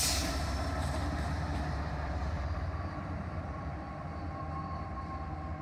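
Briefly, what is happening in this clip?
Union Pacific diesel locomotives passing close and pulling away.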